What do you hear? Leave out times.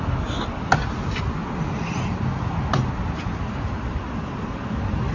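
Steady low outdoor rumble.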